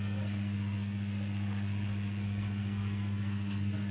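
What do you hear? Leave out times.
A steady, unchanging low electrical hum with a buzzing overtone.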